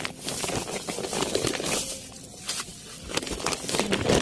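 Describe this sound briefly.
Gloved hands digging through potting soil and pulling at mango ginger roots in a planter bag: irregular rustling, crackling and scraping, with plastic sheeting crinkling.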